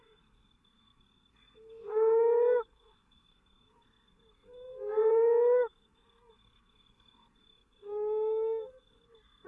Temeraire Rd, Rottnest Island WA, Australien - Sounds of Moaning Frogs and Paradise Shelducks in the night
Moaning Frogs calling from burrows in the ground. Shelducks calling from nearby lake, on a calm and warm night. Recorded with a Sound Devices 702 field recorder and a modified Crown - SASS setup incorporating two Sennheiser mkh 20 microphones.
Western Australia, Australia, 3 May 2012